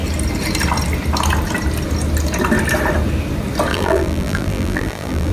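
Juice poured through a funnel into a glass bottle: faint dripping and trickling with a few small splashes.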